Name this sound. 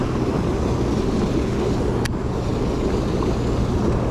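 boat motor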